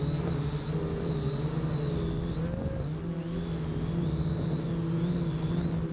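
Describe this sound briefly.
Huanqi H899b quadcopter's motors and propellers buzzing right at the microphone, their pitch wavering up and down as the throttle shifts. Wind rumbles on the microphone underneath.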